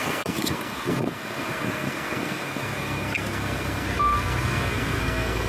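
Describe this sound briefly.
Caterpillar D6D bulldozer's six-cylinder diesel engine running steadily as it works.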